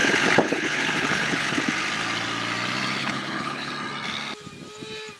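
Lions growling and snarling over a buffalo kill: a low, rough rumble that settles into a steady drone about one and a half seconds in and drops away near the end.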